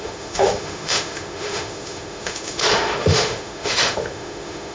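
Light clicks and knocks of a diecast model crane's lattice jib section and its small parts being handled, about six in all, the loudest about three seconds in.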